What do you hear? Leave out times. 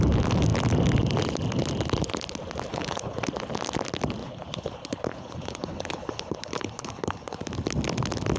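Heavy rain falling, with drops striking near the microphone as a dense patter of fine clicks, and gusts rumbling on the microphone now and then.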